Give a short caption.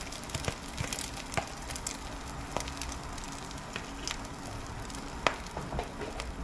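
Frying sizzle in a hot cast-iron skillet with scattered sharp clicks.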